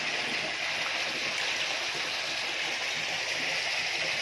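Steady rush of running water, even and unbroken, with no distinct splashes.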